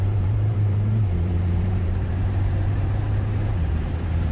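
Alfa Romeo Giulia's engine pulling steadily, heard from inside the car, its low note stepping down abruptly about a second in.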